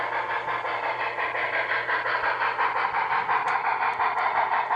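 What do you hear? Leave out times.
Model train, a Northern Pacific A-3 4-8-4 steam locomotive model hauling freight cars, running past on the layout track with a steady rolling and motor noise.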